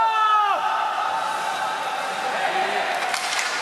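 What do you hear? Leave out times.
Ice hockey game sound: a crowd of voices chattering and calling out.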